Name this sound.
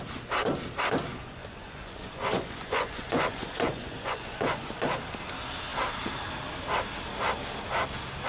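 bellows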